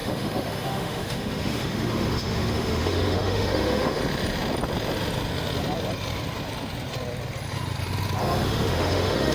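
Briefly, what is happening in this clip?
Yamaha Sniper 155 motorcycle's single-cylinder four-stroke engine running on the move. It swells and rises in pitch as the bike accelerates several times.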